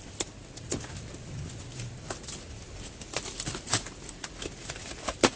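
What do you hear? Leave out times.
Packing tape being peeled off a cardboard shipping box and the box flaps handled: irregular sharp crackles and clicks.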